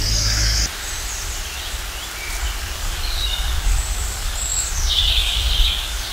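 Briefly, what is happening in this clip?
Woodland ambience: birds chirping here and there over a low steady rumble.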